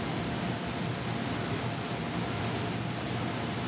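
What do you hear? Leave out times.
Steady, loud rushing din of an indoor play hall, even in level with a faint steady hum, like fans or air blowers running.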